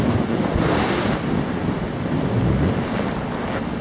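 Wind buffeting the microphone: a gusty, rushing noise with a stronger gust about a second in.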